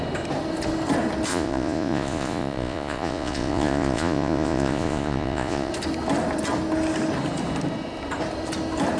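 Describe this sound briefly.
Automatic double-mold buckle machine for plywood boxes running: its punch dies stamp and press buckles, making rapid clattering and clicking over a steady machine hum.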